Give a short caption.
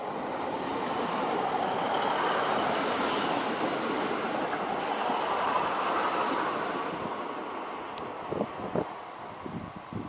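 Class 153 single-car diesel multiple unit passing close by.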